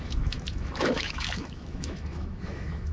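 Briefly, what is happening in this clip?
Water pouring out of an upturned rubber boot and splattering over a hand and onto asphalt.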